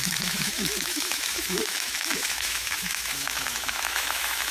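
A fire hose's water spray hissing onto smouldering brush and peat, with irregular crackles and pops from the burning ground.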